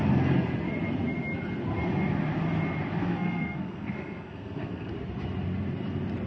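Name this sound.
forklift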